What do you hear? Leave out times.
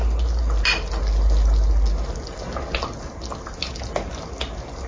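A metal ladle clinking and scraping in a stainless steel pot of chili as it is scooped out.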